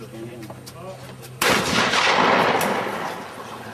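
A single trap shotgun shot, sharp and loud, about one and a half seconds in, followed by about two seconds of rolling noise that swells and then fades away.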